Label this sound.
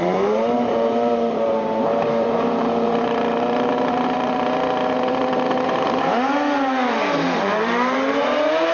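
motorcycle engine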